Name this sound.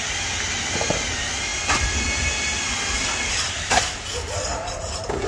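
shovel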